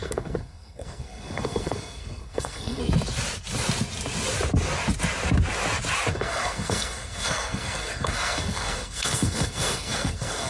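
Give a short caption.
Bamboo-fibre scrub pad scrubbing a car's plastic interior trim panel wet with all-purpose cleaner, in quick irregular back-and-forth strokes broken by brief pauses. Later a cloth wipes the panel.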